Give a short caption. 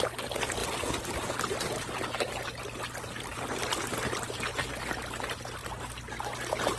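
Water splashing and sloshing as a packed crowd of big fish jostle and gape at the surface in a feeding frenzy over thrown popcorn.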